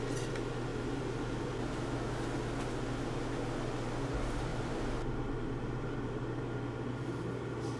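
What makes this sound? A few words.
drone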